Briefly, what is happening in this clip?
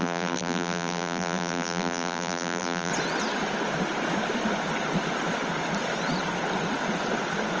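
Steady rush of river water running over a shallow rocky riffle.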